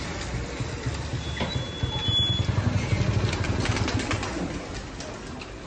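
A motor vehicle engine passing close by, its low, fast-pulsing sound swelling about two seconds in and fading after three and a half.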